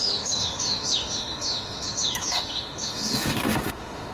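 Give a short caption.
Small birds chirping in quick twittering runs that come and go. Over this are knocks and rustles of cardboard and plastic toy parts being handled.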